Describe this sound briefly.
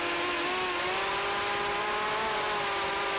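FPV racing quadcopter's electric motors and propellers whining close up from the onboard camera, the pitch rising and falling with the throttle.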